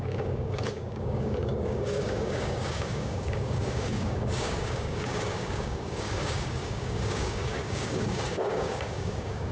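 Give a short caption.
Hand-tool handling noise: a T-handle socket wrench turning a spark plug in a motorcycle's cylinder head, with faint metal scrapes and rustles and a few sharp short knocks over a low steady hum.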